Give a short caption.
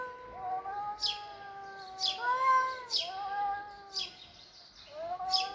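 Cats yowling in a territorial standoff.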